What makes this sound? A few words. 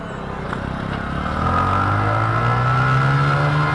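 vehicle engine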